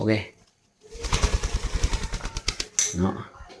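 Spotted dove flapping its wings in a rapid flurry of about ten beats a second for nearly two seconds as it flutters on a wire fan-guard cage.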